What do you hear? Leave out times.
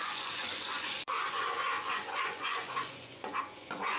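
Butter and oil sizzling in a hot frying pan.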